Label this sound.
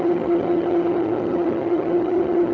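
crane hoist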